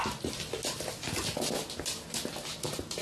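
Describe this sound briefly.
A puppy and an older dog playing and chasing on a hard floor: claws clicking and scrabbling in quick irregular steps, with a few brief dog vocal sounds.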